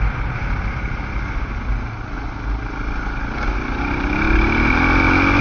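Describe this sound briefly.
Dual-sport motorcycle engine running under way. Its pitch climbs as it accelerates and drops back at gear changes several times, with wind rumbling on the helmet camera's microphone.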